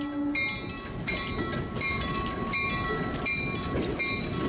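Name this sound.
diesel locomotive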